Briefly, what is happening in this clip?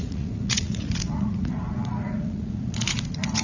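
Small clear plastic packet of screws being handled and opened by hand, crinkling and rustling with light clicks.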